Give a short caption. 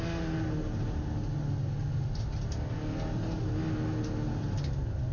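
Proton race car engine heard from inside the cabin, its pitch climbing and dropping through gear changes.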